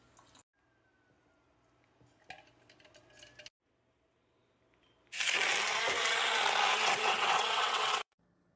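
Portable USB blender running for about three seconds, its blades churning liquid inside the bottle, loud and even, then stopping suddenly. Before it come a few faint clicks from handling the bottle.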